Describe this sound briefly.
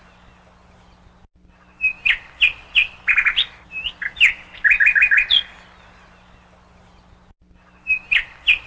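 A looped recording of bird chirping.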